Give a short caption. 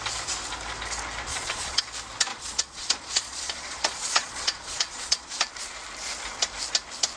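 Hiss and crackle of chicken juices and fat dripping onto hot barbecue charcoal, with a dense run of sharp clicks and metal-on-metal scraping as chicken pieces are pushed off the rotisserie skewers with a fork.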